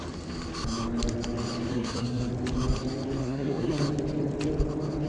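An engine running steadily: a low hum of several tones that shifts slightly in pitch, with a few light clicks over it.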